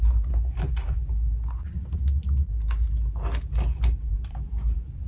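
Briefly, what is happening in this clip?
Plastic pocket-sleeve pages of a ring binder crinkling and crackling as they are turned and handled, with many small irregular clicks and rustles. A steady low hum runs underneath.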